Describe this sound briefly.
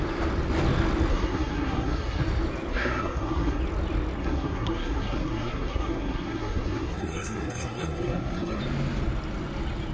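Wind rushing over the microphone of a bicycle rider moving along a paved road, with a steady low hum underneath and a few light clicks.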